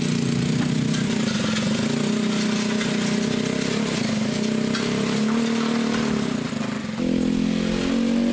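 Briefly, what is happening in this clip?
Polaris Sportsman 570 ATV's single-cylinder engine running at a steady idle.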